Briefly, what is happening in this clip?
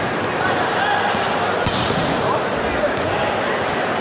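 Volleyballs being struck and hitting the floor, a series of sharp slaps at irregular intervals, over a steady background of indistinct crowd chatter.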